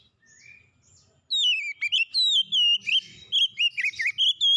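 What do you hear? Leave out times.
Oriental magpie-robin (kacer) singing loudly.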